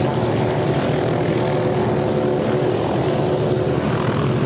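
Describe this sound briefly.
Aircraft engine noise: a steady drone with many held tones, starting abruptly.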